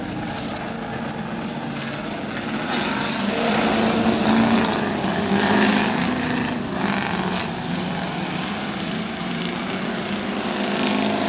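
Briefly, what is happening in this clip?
A pack of Crown Victoria race cars running laps, their V8 engines droning together.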